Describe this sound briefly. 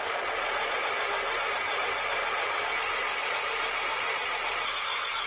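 Large twist drill in a milling machine spindle drilling a 57/64-inch clearance hole through cast iron.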